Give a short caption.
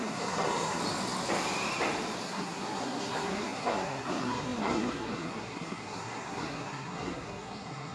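R68 subway train pulling out past the platform: a steady rumble of steel wheels on rail, with a few short wheel squeals and clicks over the rail joints.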